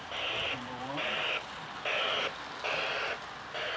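Toy steam locomotive sound unit in the tender of a Lionel Southern Railway Mikado O gauge train chuffing in a steady rhythm, about one chuff every 0.6 seconds, as the train runs.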